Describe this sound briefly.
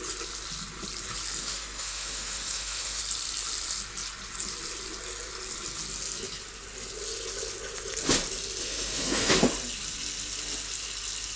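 A thin stream from a mixer tap running steadily into a ceramic washbasin, with a cat drinking from the stream.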